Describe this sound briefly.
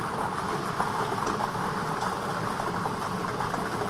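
Plastic lottery balls rattling as they tumble inside rotating clear ball drums, a dense, fast patter of small clicks.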